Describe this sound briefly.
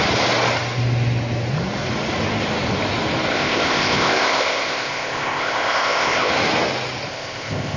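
Small sea waves breaking and washing up a sandy beach.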